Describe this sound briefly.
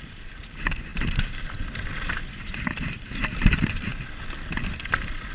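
Commencal Meta SX2 full-suspension mountain bike ridden fast down a dirt downhill track, heard from a camera on the rider: continuous rattle and clatter of the bike and tyres over the rough ground, with sharp knocks from bumps and landings several times along the way.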